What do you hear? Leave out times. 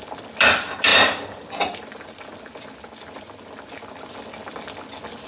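Hamburg steaks simmering in a thin ketchup sauce in a frying pan, a faint steady bubbling.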